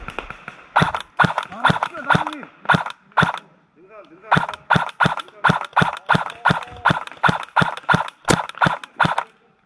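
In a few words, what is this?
airsoft gun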